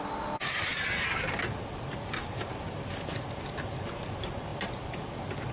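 A loud hiss of noise lasting about a second, then scattered small metallic clicks as a hand screwdriver tightens the clamp on a stove-pipe storm collar.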